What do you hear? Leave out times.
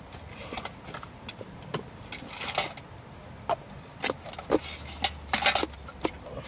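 A large knife chopping into a pumpkin on a wooden cutting board: irregular sharp knocks as the blade strikes through and hits the board, with scraping and handling in between.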